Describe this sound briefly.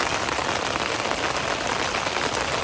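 Heavy rain pattering on a tent's fly, heard from inside the tent as a dense hiss of countless drops.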